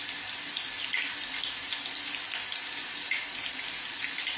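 Artichoke pieces shallow-frying in oil in a small pan: a steady sizzling hiss with scattered small pops and crackles.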